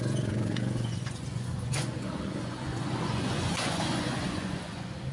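A road vehicle's engine running as it goes by, fading away over the first second or so. Then two sharp metallic clicks from work on a motorcycle front fork, and a short high hiss near the end.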